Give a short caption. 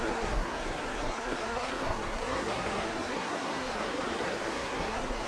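Steady rush of a fast mountain river running through a narrow rock gorge.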